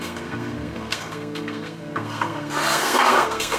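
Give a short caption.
Cordless drill-driver driving screws into the bench's seat and backrest mounts in short runs.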